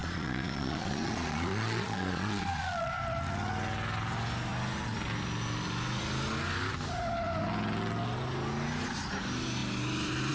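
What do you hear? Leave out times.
Red pickup truck doing donuts: its engine is held at high revs while the rear tyres spin and squeal on the asphalt.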